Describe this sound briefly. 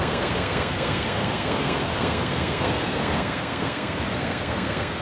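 Waterfall pouring into a rock pool.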